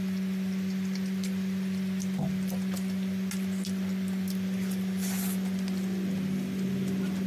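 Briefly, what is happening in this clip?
A person chewing food close to the microphone, with sparse soft mouth clicks, over a steady low hum.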